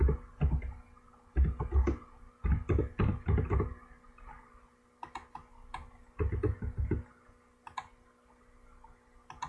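Computer keyboard typing in several short bursts of keystrokes, with a few single clicks between them, over a faint steady hum.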